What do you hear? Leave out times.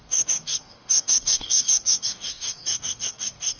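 Nestling bird peeping.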